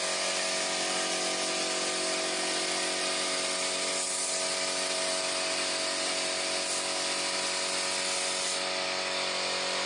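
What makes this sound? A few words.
spray gun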